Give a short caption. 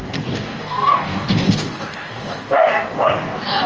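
Border collie barking in short repeated bursts while running an agility course.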